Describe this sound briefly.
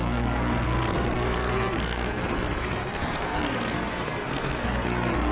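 FPV racing quadcopter's brushless motors whining under a steady hiss, the pitch gliding up and down as the throttle changes through turns.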